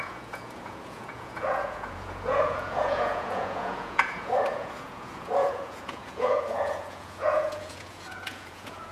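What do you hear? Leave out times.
A dog barking over and over, about fifteen short barks in irregular groups, with a couple of sharp clicks.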